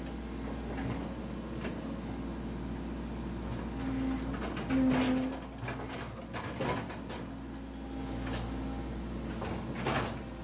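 Excavator engine running steadily, heard from inside the cab, with a hydraulic whine that swells in short spells as the boom and bucket are worked. It is loudest about four and a half seconds in, with a few knocks and clanks from the bucket on the concrete drain covers.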